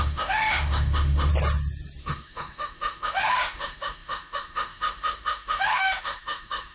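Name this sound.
gas torch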